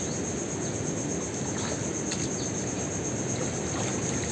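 Steady, high-pitched drone of insects, with a low rushing noise beneath it.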